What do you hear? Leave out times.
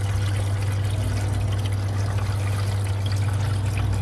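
Windshield washer fluid pouring steadily from a gallon jug into the plastic filler neck of a 2006 Grand Caravan's washer fluid reservoir, a continuous trickling splash.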